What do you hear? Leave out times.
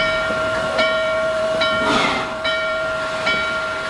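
Norfolk & Western 611 steam locomotive close by.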